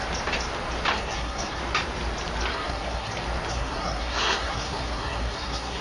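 A few short bird chirps over a steady outdoor hiss. The sharpest chirp comes about half a second in and drops quickly in pitch, another follows a second later, and a rougher call comes past the middle.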